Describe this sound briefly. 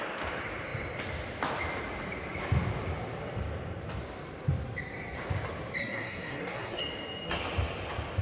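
Badminton rally: sharp clicks of rackets striking the shuttlecock, thuds of footwork and short high squeaks from court shoes on the sports-hall floor, over the echoing background din of the hall.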